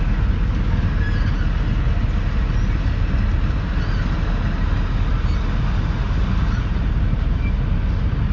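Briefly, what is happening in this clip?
Diesel engines of sugarcane harvesting machinery running steadily: a cane harvester loading a truck and a tractor towing a cane wagon.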